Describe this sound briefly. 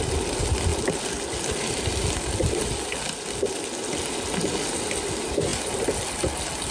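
Chicken pieces sizzling in a non-stick frying pan as a soy-based sauce bubbles and cooks down to a glaze: a steady frying hiss, with a few light knocks of the spatula against the pan.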